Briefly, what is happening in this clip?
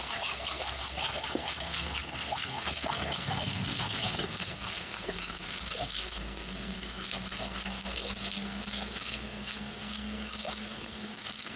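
Garden hose spraying a steady hiss of water onto dry ground and a German shepherd, with many small splashes and snaps as the dog bites and laps at the jet.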